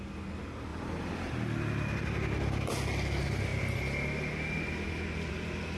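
A motor vehicle passes close by: its engine hum builds, is loudest about halfway through, then fades. A single sharp click comes about two and a half seconds in.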